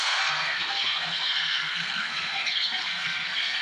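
CO2 fire extinguisher discharging through its horn in a loud, steady hiss, its wheel valve opened, as the gas is aimed at the base of a burning tray.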